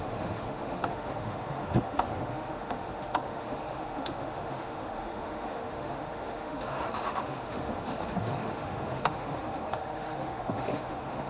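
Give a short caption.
Open safari vehicle's engine running slowly over very uneven ground: a steady drone with many scattered sharp knocks and clicks as the vehicle jolts.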